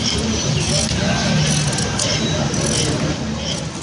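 Small kitchen knife peeling the skin off a raw potato by hand, making light scrapes and small clicks, with a sharper click about a second in.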